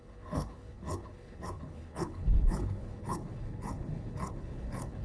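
Dressmaking scissors cutting through fabric in a steady run of snips, about two a second, each closing of the blades a short sharp click. A dull low thump sounds about two seconds in.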